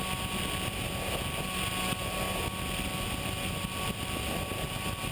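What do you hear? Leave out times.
Onboard sound of a Bixler RC foam plane's electric brushless pusher motor and propeller running at a steady whine, with rushing air noise.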